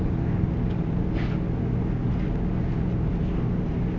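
Steady low background hum with a faint brief hiss about one and a half seconds in.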